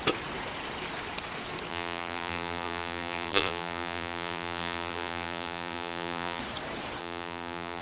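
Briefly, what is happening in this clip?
Small waves lapping steadily on a stony lakeshore, with a few faint clicks scattered through.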